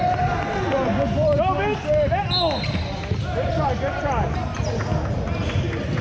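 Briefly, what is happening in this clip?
Basketball game sounds in a large gym: a ball bouncing on a hardwood court, with the voices of players and spectators throughout.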